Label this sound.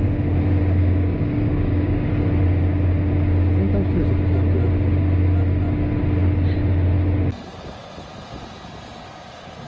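tractor engine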